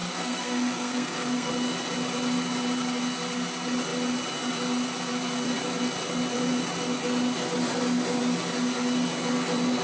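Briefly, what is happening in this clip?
Waldown tool post grinder running at speed, its small wheel grinding inside the bore of a collet chuck body spinning in the lathe. A steady motor hum with a thin high whistle and a hiss of grinding.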